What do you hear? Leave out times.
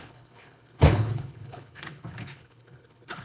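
Kitchen clatter of plates, pans and utensils.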